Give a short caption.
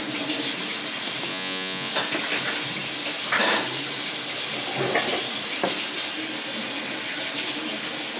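Steady hiss like running water.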